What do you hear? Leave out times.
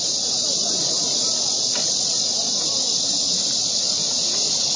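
Steady high-pitched buzzing of an insect chorus from the riverside trees, unbroken throughout, with a faint murmur underneath.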